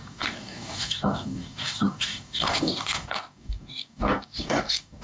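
Small steel and brass parts handled close up: a dial test indicator being fitted into its dovetail holder and the knurled brass lock nut worked to lock it. A run of light, irregular clicks and scrapes, sharper and more spaced out in the second half.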